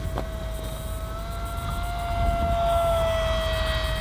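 Electric motor and propeller whine of a Wing Wing Z-84 foam flying wing flying past overhead: a steady tone that rises slightly in pitch and grows louder in the middle, then eases off and sinks a little. A low wind rumble on the microphone lies underneath, with a single small click near the start.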